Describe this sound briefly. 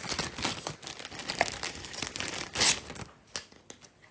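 Clear plastic bags of a diamond painting kit crinkling and rustling as they are handled and opened, in quick crackles.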